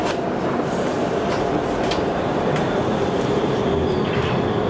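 Steady running noise inside a Hess lighTram trolleybus at a stop and setting off, with a few faint clicks.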